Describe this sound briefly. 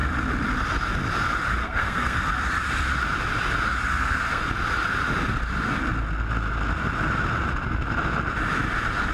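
Freefall wind rushing over a GoPro Hero 3 in its housing, a loud steady rush from falling at terminal speed.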